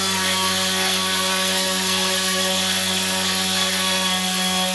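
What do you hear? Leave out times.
Brushless electric motor spinning a propeller on a thrust test stand at high throttle, drawing about 7 amps: a steady drone with a high motor whine held at an even pitch.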